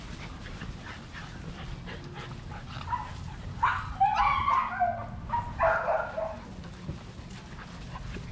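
American Bully puppies barking and yipping in play: a run of short, high yaps about three and a half seconds in, then another about a second later.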